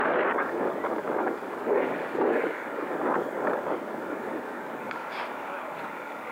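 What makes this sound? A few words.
ambience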